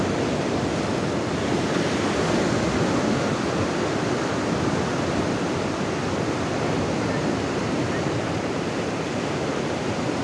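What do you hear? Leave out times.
Sea surf.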